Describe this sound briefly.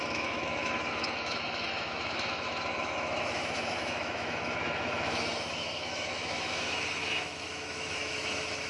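Homemade table circular saw ripping lengthwise through a coconut palm log: a steady machine hum under continuous harsh cutting noise.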